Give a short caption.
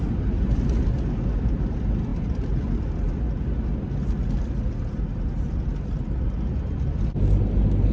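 Inside the cabin of a 1999 Chevy Astro van driving along a highway.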